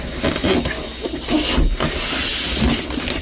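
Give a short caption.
Packaging being handled: a foam polystyrene insert scraped and pulled out of a cardboard box.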